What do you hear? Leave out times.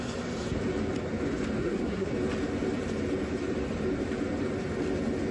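Thermal drying system of a PP raffia recycling line running.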